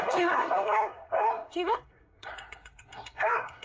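A dog barking several times in quick succession at the start, then light rapid ticking and one more bark near the end.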